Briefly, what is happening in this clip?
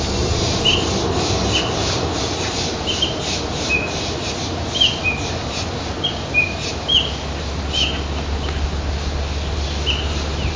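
A bird calling in short, high chirps, about a dozen of them at uneven intervals, over a steady low background hum.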